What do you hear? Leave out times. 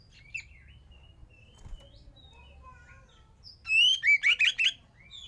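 Oriental magpie-robin singing.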